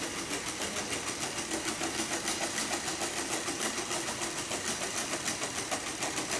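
Quadruped robot dog walking on a concrete floor: its feet tap in a quick even rhythm, about four to five taps a second, over a steady hum from its leg motors.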